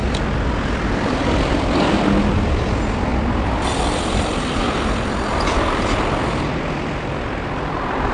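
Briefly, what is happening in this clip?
Road traffic on a city street: cars passing one after another, each swelling and fading, over a steady background rumble.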